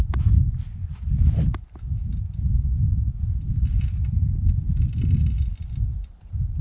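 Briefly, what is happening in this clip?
Wind buffeting the microphone in an uneven low rumble.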